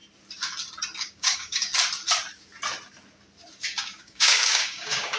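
Thin black plastic seedling cell packs being pulled apart and set into a plastic seed tray: crinkling and clattering in short bursts, loudest and longest in the last second and a half.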